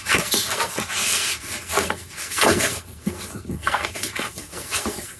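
Cardboard packaging being handled: faint rustles and light taps, with one louder knock about two and a half seconds in.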